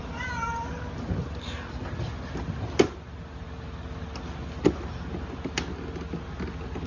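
A young kitten gives one short mew about half a second in, over a steady low hum. A few sharp clicks follow, the loudest about two and a half and four and a half seconds in.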